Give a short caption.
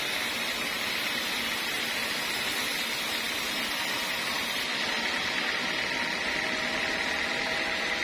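Homemade band sawmill running, its blade cutting lengthwise through a teak board with a steady, unbroken saw-and-motor noise.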